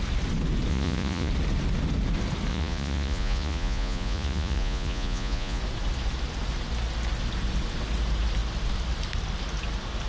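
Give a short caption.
Steady rain falling during a thunderstorm.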